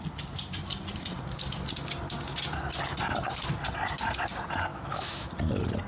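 English bulldog making faint vocal noises of protest, with a short, low grunt about six seconds in, amid scattered small clicks and taps.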